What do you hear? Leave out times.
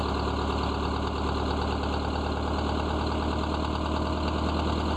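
GM PD4501 Scenicruiser bus's diesel engine idling steadily, with its rear engine compartment open.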